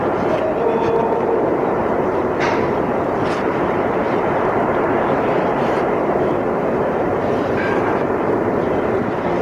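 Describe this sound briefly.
Loud, steady machinery noise in a ship's steel pumproom.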